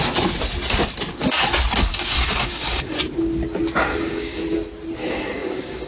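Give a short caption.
Rustling and tearing of old house insulation as it is pulled out of the wall framing and thrown onto a spread-out sheet.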